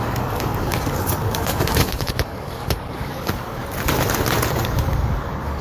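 A flock of pigeons feeding on rice on a window ledge: cooing and wing flaps, with clusters of sharp pecking taps about two seconds in and again around four seconds in.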